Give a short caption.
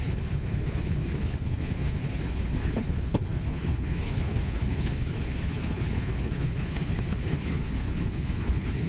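Boeing 787-8 cabin noise during the climb after takeoff: the engines and rushing air make a steady, deep rumble, heard from inside the cabin.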